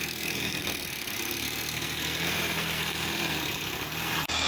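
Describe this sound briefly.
Sonalika farm tractor's diesel engine running steadily while tilling.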